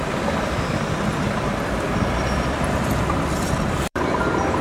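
Road traffic noise: a car driving past, a steady rush of engine and tyre noise. The sound cuts out for an instant about four seconds in.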